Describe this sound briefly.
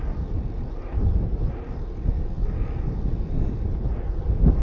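Wind rushing over a bicycle-mounted camera's microphone, with steady road and tyre noise as the bike rolls along.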